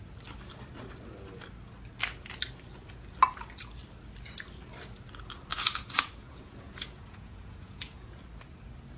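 Close-up mukbang eating sounds: a person chewing seafood boil, with wet smacking and scattered crunches and clicks. The sharpest crack comes about three seconds in, and a short cluster of crunches about five and a half seconds in.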